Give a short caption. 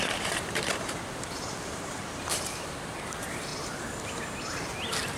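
Wings and feathers of a bunch of dead small birds rustling and flapping as they are handled and turned over, in several short sharp bursts.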